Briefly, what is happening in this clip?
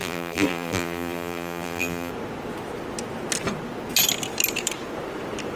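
Steel sockets and tools clinking in a rolling tool chest as a 12 mm socket is picked off a socket rail.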